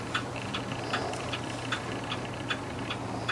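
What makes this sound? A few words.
clicks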